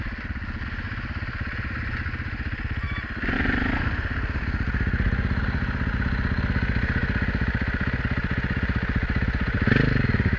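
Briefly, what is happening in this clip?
Enduro dirt bike engine running under way on a muddy trail, heard from the rider's helmet, with a few sharp knocks from the bike over bumps.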